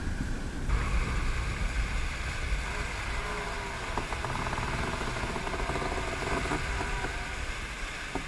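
Racing yacht sailing hard: water rushing and spraying along the hull, with wind buffeting the microphone as a steady low rumble.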